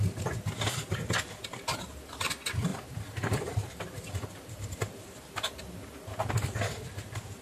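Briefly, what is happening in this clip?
Screwdriver and small screws clicking and tapping irregularly while a heat sink is unscrewed from a circuit board, with a few duller thumps from handling the board.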